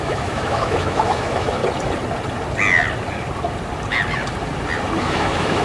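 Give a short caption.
Seaside ambience.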